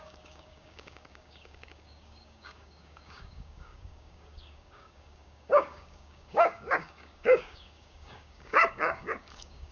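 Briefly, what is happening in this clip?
German Shepherd dogs barking excitedly in short runs while playing at the water jet from a garden hose: two barks, a quick run of barks, a single bark.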